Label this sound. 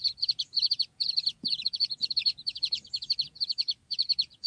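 bird chicks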